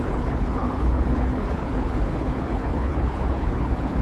Contención Island Day 37 outer south - Walking to the sounds of Contención Island Day 37 Wednesday February 10th
The Poplars The High Street The Great North Road
Walkers
runners
cyclists
in the snow
Gulls stand on the frozen lake
to lift
and move
to the prospect of food
Carefully balancing his cappuccino
a young man squats
to heel the lake ice
England, United Kingdom, 10 February